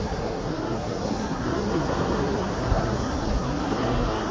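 Rough sea surf washing and breaking against the rocky shore in a heavy swell: a steady, unbroken rushing.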